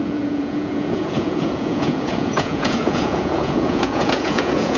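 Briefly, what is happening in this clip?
Toyama Chihō Railway 17480-series electric train (ex-Tokyu 8590 series) running past close by, its wheels clicking over the rail joints.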